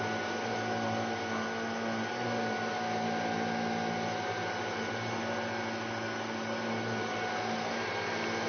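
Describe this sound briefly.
Shark upright vacuum cleaner running steadily, with a constant motor whine, as it is pushed back and forth over a carpet mat.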